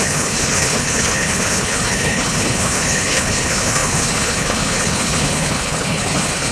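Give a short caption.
Jet aircraft turbine running steadily on the apron: a loud, even rush with faint steady whine tones over it.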